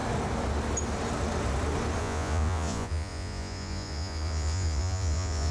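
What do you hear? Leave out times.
Road traffic on a city street, with vehicle engines running and passing.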